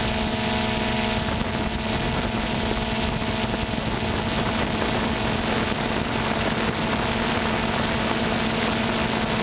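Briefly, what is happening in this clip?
A multirotor drone's motors and propellers buzzing steadily, heard from the drone itself.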